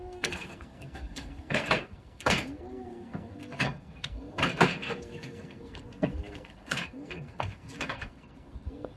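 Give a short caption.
Irregular knocks and clanks of an aluminium stepladder being set against a conservatory and climbed, about a dozen separate knocks, some ringing briefly.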